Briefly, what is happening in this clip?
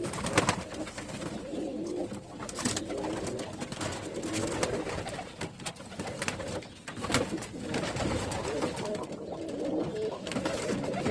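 A loft full of domestic Ödemiş dolapçı pigeons cooing continuously, many birds overlapping, with occasional wing flaps, in a small enclosed loft.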